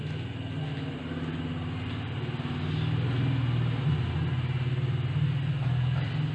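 A motor vehicle engine running, a steady low hum that grows louder about two and a half seconds in.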